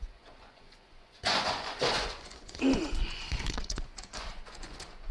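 Handling of a large HP inkjet office printer: a scraping rustle about one and a half seconds in, a short grunt, then a quick run of sharp plastic knocks and clunks as the printer is lifted.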